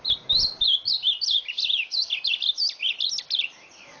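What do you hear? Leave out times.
Male ultramarine grosbeak (azulão) singing one fast, warbling phrase of rapid, sliding high notes.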